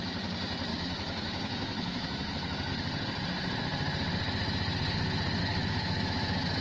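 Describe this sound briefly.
Walk-behind concrete cutter running steadily on its engine while its blade cuts wet concrete, a continuous engine note under a high grinding noise.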